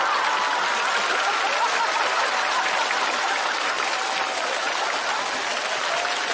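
Large studio audience applauding, starting suddenly and holding steady, with a few voices audible through the clapping.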